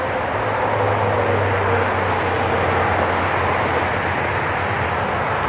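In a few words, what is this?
vehicle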